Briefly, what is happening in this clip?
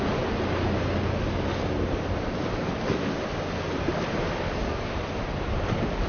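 Choppy sea water and wind rushing, with the steady low hum of an outboard-powered boat running underneath.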